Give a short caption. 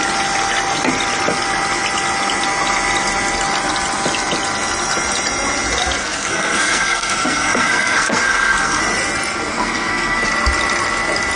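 Modified GEX Multi Auto Cleaner's small electric pump running in an aquarium, keeping the water churning and splashing steadily, with a faint steady whine underneath.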